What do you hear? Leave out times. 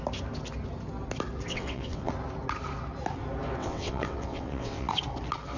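Pickleball rally: about ten sharp pops, in an irregular rhythm, of paddles hitting the plastic ball and the ball bouncing on the hard court.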